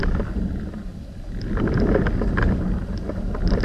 Lithuania, Lukniai, a branch in a wind
contact microphone on a fallen branch just near small village cemetery